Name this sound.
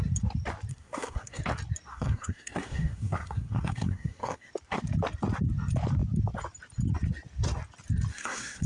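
footsteps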